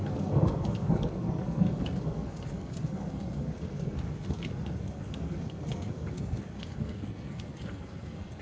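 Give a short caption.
Heavy rain falling.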